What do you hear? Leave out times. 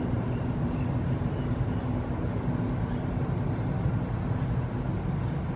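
Steady low background rumble.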